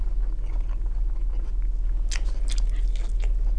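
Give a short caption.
Close-up chewing and biting of grilled shashlik, with short wet mouth clicks and smacks.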